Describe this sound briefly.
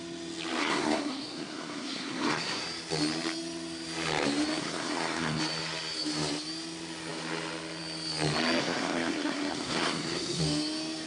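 T550 electric RC helicopter in flight, running on GensAce 60C LiPo packs: a steady rotor and motor hum with a high whine that dip in pitch and recover again and again as it manoeuvres. Whooshing rotor-blade swishes come at each hard move.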